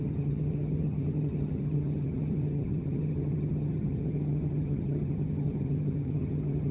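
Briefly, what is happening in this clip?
Jet airliner cabin noise during the climb after takeoff: the turbofan engines and airflow make a steady low rumble, heard from a window seat beside the wing, with a faint high whine over it.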